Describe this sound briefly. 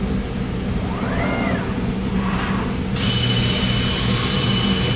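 CNC plasma cutting table cutting steel plate: a steady machine hum.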